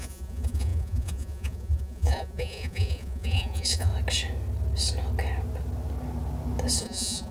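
A woman whispering in short breathy phrases from about two seconds in, over a steady low hum. A few faint clicks come earlier, as the cardboard swing tag is handled.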